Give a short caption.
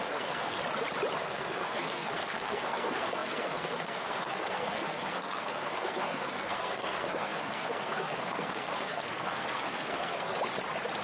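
Steady, even hiss with faint fine crackling, like running water, unchanging in level throughout.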